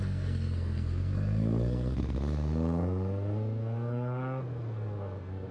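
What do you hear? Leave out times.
1970 Datsun 510's four-cylinder engine (Z22 block with an L20B head) running under load through the gears.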